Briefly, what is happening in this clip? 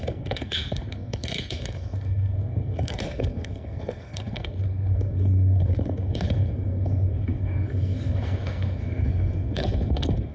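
A person biting and chewing a whole raw lime, rind included: irregular sharp clicks of chewing scattered throughout, over a faint low steady hum.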